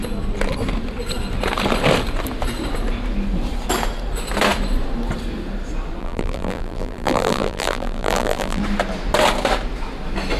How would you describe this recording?
inside a new big store for handcraft tools and construction material, soundmap d - social ambiences and topographic field recordings